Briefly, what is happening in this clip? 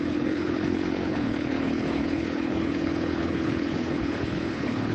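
Dual-sport motorcycle engine running under changing throttle on a dirt trail.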